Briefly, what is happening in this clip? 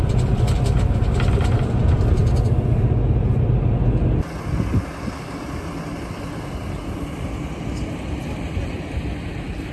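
JR highway coach cabin noise while under way.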